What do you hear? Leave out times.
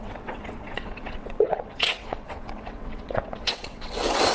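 Close-miked eating of noodles.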